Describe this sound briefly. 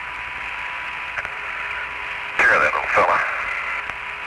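Apollo air-to-ground radio link.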